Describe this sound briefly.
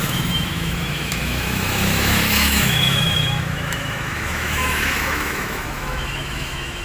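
A passing motor vehicle on the street.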